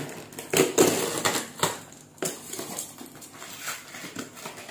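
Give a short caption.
Box cutter slicing through packing tape and corrugated cardboard along the seam of a long shipping box, with irregular scraping, crinkling strokes as the cardboard is cut and pulled apart.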